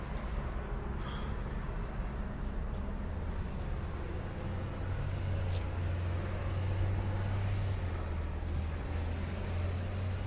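Steady low drone of a motor vehicle's engine and road noise, growing a little stronger about halfway through.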